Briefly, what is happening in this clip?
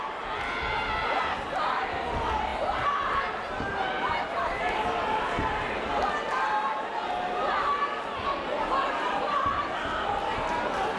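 Boxing crowd cheering and shouting, many voices overlapping at a steady level.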